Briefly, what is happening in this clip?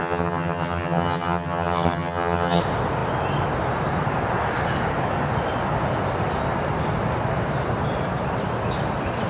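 Outdoor city ambience.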